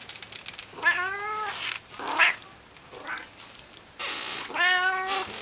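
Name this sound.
cat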